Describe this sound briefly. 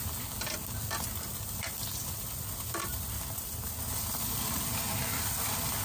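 Ribeye steak sizzling on a grill over oak embers.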